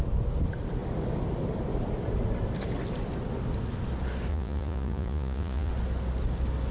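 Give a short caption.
Steady low rumble of motor traffic.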